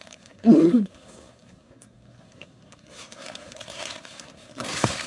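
Close-miked eating sounds: a short hum of the voice about half a second in, then chewing a Whopper burger and the crinkling of its paper wrapper, louder near the end.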